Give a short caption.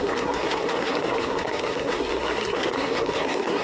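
A motor vehicle travelling at a steady speed: a continuous mid-pitched motor whine that drifts slightly in pitch, with scattered sharp clicks.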